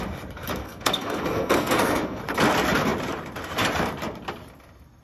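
Thin sheet-metal gutter pieces clattering and scraping against each other as they are handled and pulled from a pile. A sharp clank opens it, then continuous rattling that eases off near the end.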